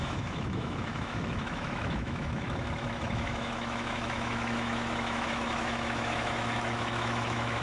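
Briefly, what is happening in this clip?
Caterpillar C13 12.5-litre inline-six turbo diesel of a Sterling A9500 rollback truck running steadily, with a constant low hum.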